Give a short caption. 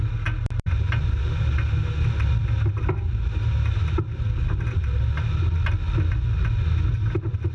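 Off-road jeep's engine running steadily as it climbs a rocky dirt track.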